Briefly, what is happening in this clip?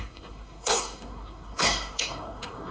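Close-up eating sounds: wet lip smacks, sucking and chewing as egusi and okra soup is eaten by hand.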